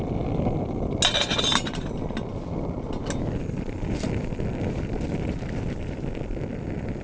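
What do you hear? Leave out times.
Stainless steel camping kettle clinking as its lid and wire handle are handled.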